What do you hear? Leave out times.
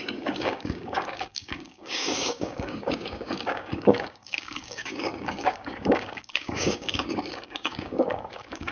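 Close-miked eating sounds: wet chewing and mouth smacking that go on irregularly throughout.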